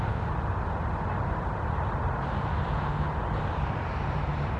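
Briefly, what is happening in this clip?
Steady road-traffic noise with the low hum of vehicle engines.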